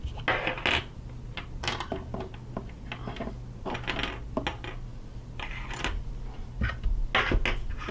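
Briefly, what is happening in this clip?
Irregular clicks, knocks and rustles of things being handled and set down close to the microphone.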